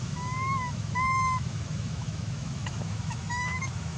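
Three short, clear coo calls from a macaque, each a slightly arched tone: two in the first second and a half, a third about three and a half seconds in. A steady low hum runs underneath.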